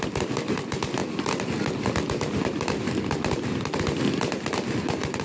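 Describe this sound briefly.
Fireworks display.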